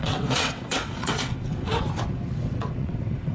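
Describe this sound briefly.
Metal clanks and knocks from a wood-burning rocket stove being handled at its firebox, over a steady low rumble of the wood fire burning.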